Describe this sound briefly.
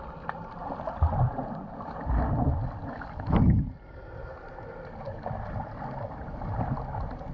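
Muffled underwater sound through a GoPro HERO6's waterproof housing: water moving against the case with a steady hum and uneven low rumbles, and a few sharp knocks.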